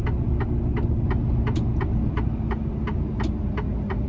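Turn-signal indicator ticking evenly, about three clicks a second, in a truck cab over the steady drone of the diesel engine and road noise.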